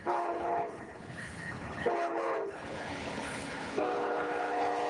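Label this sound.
train horn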